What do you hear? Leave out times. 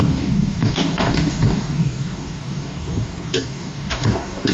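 Irregular clicks of a computer mouse and keyboard, single and in quick clusters, over a faint low hum.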